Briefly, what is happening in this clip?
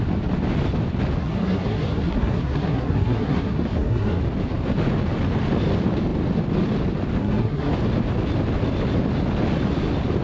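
Steady rumble of tyre and wind noise from a car driving, with a faint high whine held at one pitch.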